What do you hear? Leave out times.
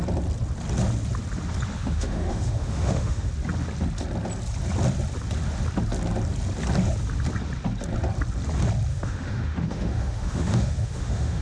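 Wind buffeting the microphone on the bow of a rowing pair shell, over water rushing along the hull and the recurring splash of the oars as the crew rows.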